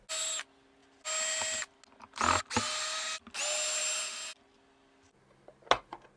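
Electric screwdriver backing out the screws of a guitar's control-cavity cover plate, in four short whirring runs of about a second or less each, with a click near the end.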